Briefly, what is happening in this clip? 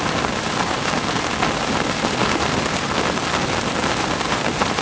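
Steady rain falling on a surface, a dense hiss dotted with sharp ticks of individual drops.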